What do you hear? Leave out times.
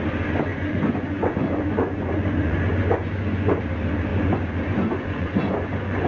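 Amtrak Superliner double-deck passenger cars rolling past on jointed track, their wheels clicking rhythmically over the rail joints.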